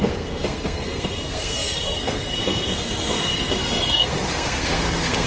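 Passenger train coaches rolling past at speed: a steady rumble with repeated clicks of the wheels over the rail joints.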